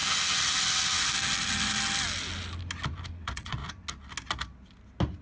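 Power screwdriver with a Torx T10 bit backing out a motherboard screw: the motor runs with a steady whine for about two and a half seconds, then winds down. A run of light clicks and taps follows.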